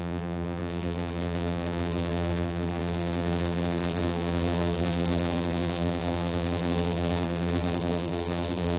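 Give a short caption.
Outboard motor of a coaching launch running at a steady speed, a low even hum, with wind buffeting the microphone throughout.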